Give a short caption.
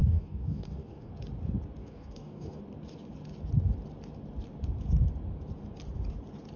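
A coiled Lightning to USB-C charging cable being unwrapped and uncoiled by hand: a scatter of small sharp clicks and crinkles as the wrap tabs come off, with a few dull handling bumps.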